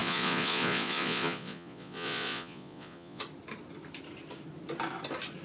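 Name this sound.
sewing machine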